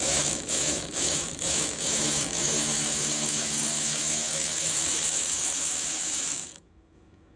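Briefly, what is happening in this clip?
Power wrench driving a gear puller's centre screw to draw an A/C compressor clutch pulley off its shaft. It starts as a string of short bursts.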